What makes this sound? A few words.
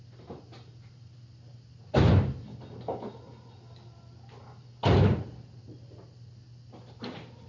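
thump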